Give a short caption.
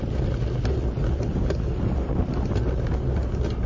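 Wind buffeting the microphone over a steady low rumble, with a few faint clicks.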